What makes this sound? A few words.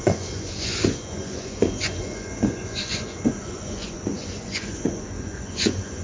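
footsteps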